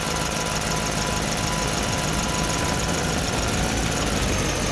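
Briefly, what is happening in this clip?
Radio-controlled toy trucks and a tracked excavator driving: electric motors and gearboxes whining, the pitch rising and falling as the throttle changes, over a steady low engine-like rumble.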